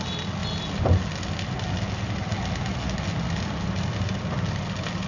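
A steady low mechanical hum with a soft hiss over it, the background drone of the kitchen while the sago khichdi sits in the steel pan on the gas stove. A single soft knock comes about half a second in.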